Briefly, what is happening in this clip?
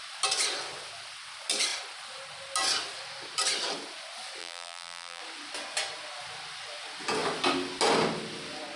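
Cauliflower and potato pieces sizzling in oil in a metal kadai.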